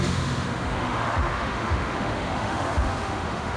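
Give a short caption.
Loram rail grinder train passing close by with its grinding units running: a loud, steady roar of grinding over the hum of its diesel engines.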